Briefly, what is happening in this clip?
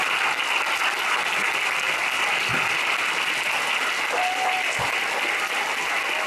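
Audience applauding.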